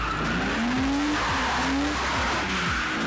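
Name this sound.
drift car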